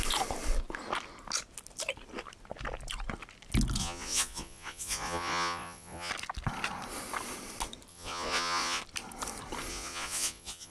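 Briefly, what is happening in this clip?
A person eating noisily with an open mouth.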